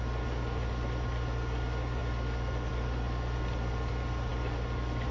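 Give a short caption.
LS MT125 compact tractor's diesel engine running steadily under load while it pulls a box blade through a gravel driveway.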